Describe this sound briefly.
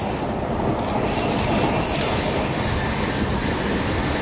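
Passenger coaches of a train rolling past close by: a steady rumble of steel wheels on rail with clicking over the rail joints.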